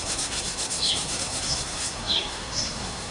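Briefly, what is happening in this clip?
Dry whorled milkweed stems rubbed between the palms to break the bast fiber loose: a soft, dry rubbing. A bird chirps short, high, falling notes again and again over it.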